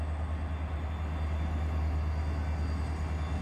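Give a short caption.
Diesel freight locomotives, including an ex-Burlington Northern EMD SD40-2, passing at low speed with a deep, steady engine throb.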